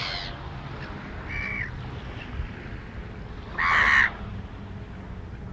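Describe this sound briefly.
Gulls calling: three short calls.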